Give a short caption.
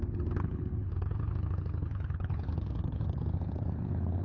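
Honda Rebel 1100 DCT's parallel-twin engine running at cruising speed under road and wind noise, with a few short clicks along the way.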